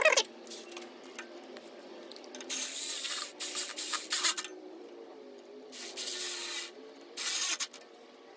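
Cordless power tool tightening worm-drive hose clamps, the clamp screws rasping against the band in four short bursts, after a brief loud clatter at the very start.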